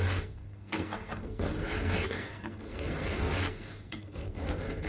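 Second-cut hand file pushed along the edge of a steel card scraper clamped in a vise, rasping in several slow strokes with short pauses between them. The file is jointing the factory guillotine-cut edge flat and square before a burr is raised.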